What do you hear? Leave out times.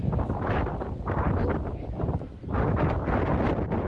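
Strong wind buffeting the phone's microphone in gusts.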